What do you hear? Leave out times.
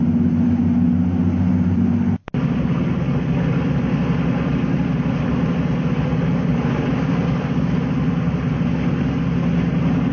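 A fishing boat's engine runs steadily under way as a continuous low drone.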